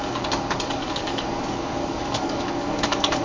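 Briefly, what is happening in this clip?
Typing on a computer keyboard: irregular key clicks, some in quick runs, over a steady background hum.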